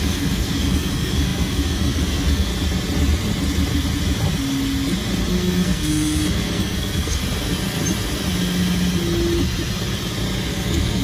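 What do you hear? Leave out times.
3D printer with an E3D Hemera direct-drive extruder printing.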